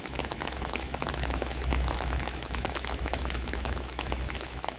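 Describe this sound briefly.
Raindrops pattering close by as many irregular sharp ticks, over a steady low rumble.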